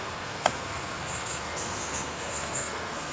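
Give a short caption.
Small birds twittering in high, thin bursts.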